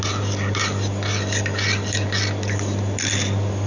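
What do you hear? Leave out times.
Metal teaspoon stirring black instant coffee in a mug, scraping and clinking against the inside in quick strokes.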